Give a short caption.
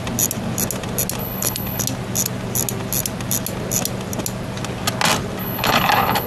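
Vostok mechanical watch being hand-wound at the crown.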